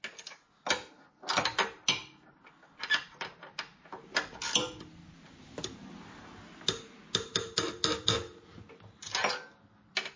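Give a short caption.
Irregular metallic clicks and clinks of tools and bolts as the cylinder head bolts of a mini bike engine are fitted and tightened with a wrench.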